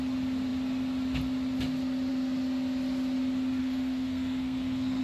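Furnace air handler's blower running in air-conditioning mode, giving a loud, steady, single-pitched hum: the abnormal weird sound the unit has made since a power outage, its cause not yet found.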